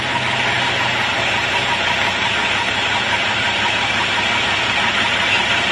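Oliver farm tractor's engine idling steadily as the tractor creeps backwards to hook up to the pulling sled, its note shifting slightly about a second in.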